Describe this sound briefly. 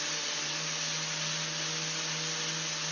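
Corded DeWalt angle grinder with a paint-stripping disc running at full speed against painted aluminium, stripping the paint off.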